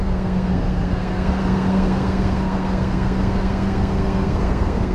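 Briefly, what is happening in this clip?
Suzuki Hayabusa's inline-four engine running steadily at cruising speed, with wind rushing over the microphone.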